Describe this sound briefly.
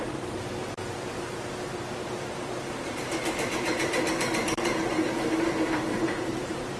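Wood lathe running with a steady hum while a hand-held turning tool cuts the spinning workpiece.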